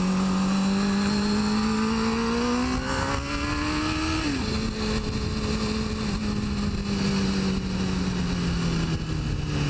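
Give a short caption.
2002 Suzuki GSX-R600's inline-four engine heard from on board while riding.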